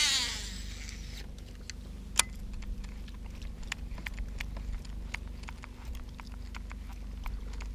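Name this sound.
fishing reel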